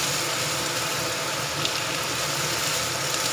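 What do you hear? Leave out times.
Sliced shiitake mushrooms, onion and bell peppers sizzling in a nonstick wok over a steady machine hum.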